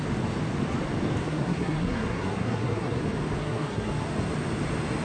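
Passenger carriages of a steam-hauled train rolling past below, their wheels on the rails making a steady low rumble, with a steady low hum joining about a second in.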